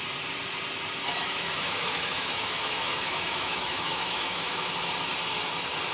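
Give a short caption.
Band sawmill blade cutting lengthwise through mahogany with the saw running: a steady hiss with a few faint steady tones.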